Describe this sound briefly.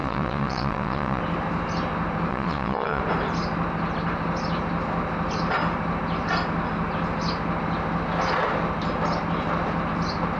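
Truck engine idling steadily, with a constant low hum.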